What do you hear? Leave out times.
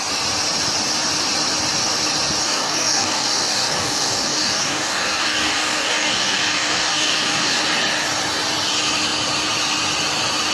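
Parkside heat gun blowing hot air steadily, a loud whooshing with a faint hum, melting a small piece of plastic into a hole in a plastic car bumper.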